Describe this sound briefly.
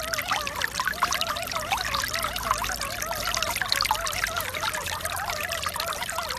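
Water pouring and trickling steadily, with a continuous bubbling gurgle.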